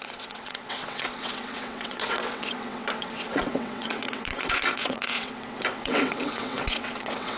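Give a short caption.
Hands handling a clear plastic packaging tray and peeling its protective film: scattered clicks, taps and brief crinkling of plastic, over a low steady hum.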